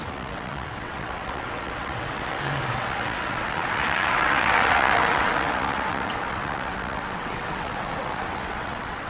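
Outdoor ambience: steady background noise that swells and fades over about two seconds near the middle, with a faint high chirp pulsing about three times a second.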